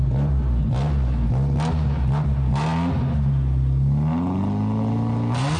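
Fiat 600 hatchback's engine through a loud exhaust, idling steadily and then revved up, the pitch climbing over the last two seconds, with echo from an underground garage.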